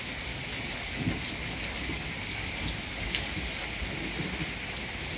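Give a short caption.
Steady rain falling on a street, lawns and trees, with sharp scattered drips close by and a low rumble underneath.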